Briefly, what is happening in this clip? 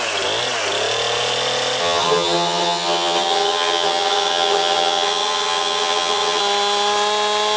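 Stihl Farm Boss two-stroke chainsaw being pull-started: several quick pulls of the starter cord.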